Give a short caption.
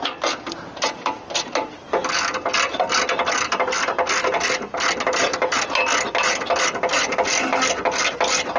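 Hand ratchet wrench clicking fast and steadily as it is worked, in long runs that stop briefly a few times.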